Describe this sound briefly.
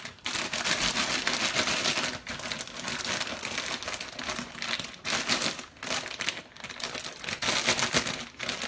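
A zipper plastic storage bag crinkling as it is squeezed and kneaded by hand to mix cucumber chunks with the sauce inside, in bouts broken by brief pauses.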